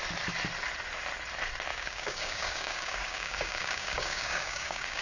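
Cubes of lamb sizzling in hot oil in a stainless steel frying pan as they brown, with a steady hiss and a few sharp pops and clicks scattered through as the pieces are turned over with a wooden spatula.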